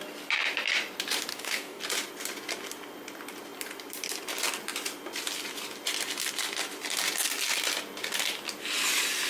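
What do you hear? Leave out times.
Small plastic resin diamond-painting drills rattling and pouring between a plastic sorting tray and a zip-lock plastic bag, with the bag crinkling and many scattered clicks.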